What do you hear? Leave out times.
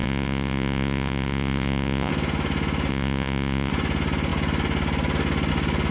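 Portable band sawmill running on its Kohler engine.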